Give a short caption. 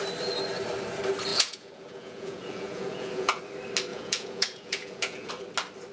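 A gas forge's burner running with a steady drone.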